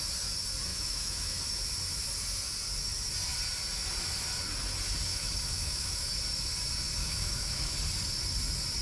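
Cockerill vertical-boilered shunting locomotive running under a breath of steam, heard from the cab: a steady hiss of steam with a low rumble underneath.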